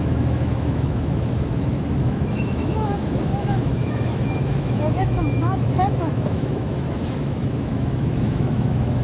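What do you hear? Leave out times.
Supermarket background: a steady low hum of the store, with faint distant voices now and then.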